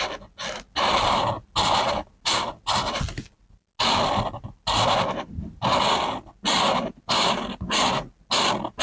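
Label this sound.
marker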